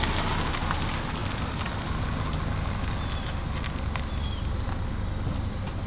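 An SUV rolling slowly into an asphalt lot and braking, its engine and tyres making a steady low rumble. A thin, steady high-pitched drone runs behind it.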